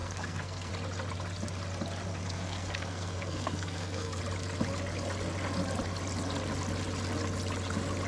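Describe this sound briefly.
Desert Fox spiral gold-panning wheel running: water from its spray bar splashes over the turning spiral and pours off its edge into the tub below, with a steady low hum underneath.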